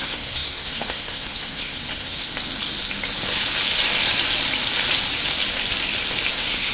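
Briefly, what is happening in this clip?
Flour-dusted whole small fish sizzling in hot oil in a frying pan.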